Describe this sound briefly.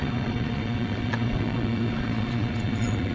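Steady electrical mains hum, with a few faint scattered knocks and clicks.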